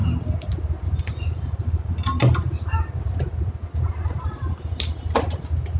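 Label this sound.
poles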